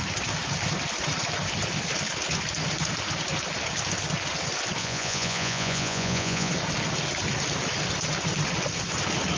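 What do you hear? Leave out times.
Heavy rain pouring steadily onto pavement and puddled water, a continuous dense hiss of drops.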